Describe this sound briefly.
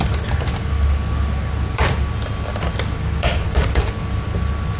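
Computer keyboard keystrokes as a short command is typed: scattered, irregular taps with a few sharper, louder clicks among them.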